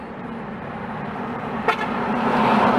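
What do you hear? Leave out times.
Road noise from a moving vehicle.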